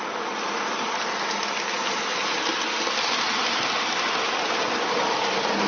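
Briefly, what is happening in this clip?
Lionel O-gauge model train running steadily past on three-rail track, a continuous rolling noise of motor and wheels, with two sharp clicks.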